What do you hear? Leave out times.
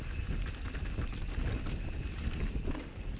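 Mountain bike riding down a rough trail: tyres rolling over dirt and rocks, with a constant stream of rattles and knocks from the bike over a steady low rumble.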